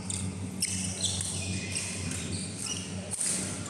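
Badminton rally: a shuttlecock struck by rackets with several sharp hits, over short squeaks of court shoes on the floor and a steady low hum.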